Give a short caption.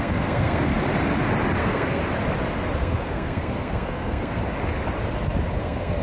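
Ocean surf breaking and washing ashore in a steady wash, with wind buffeting the microphone.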